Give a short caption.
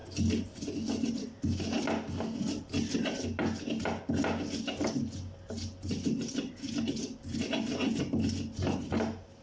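Stone pestle (ulekan) grinding and knocking in a stone mortar (cobek), crushing fresh bird's-eye chilies and garlic with salt into coarse sambal: a quick, uneven run of gritty scrapes and knocks of stone on stone.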